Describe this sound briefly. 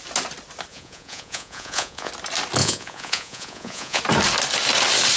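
Plastic packaging bag and paper crinkling and rustling as they are pulled and handled around a stack of plastic shelf panels.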